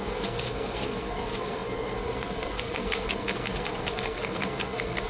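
Small irregular clicks and scratches of a paper card being worked into the neck of a plastic glitter Christmas ornament, over a steady room hum.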